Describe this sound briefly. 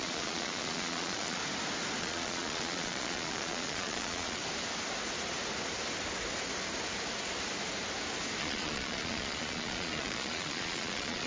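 Torrential rain and rushing floodwater, a loud, even hiss of water noise.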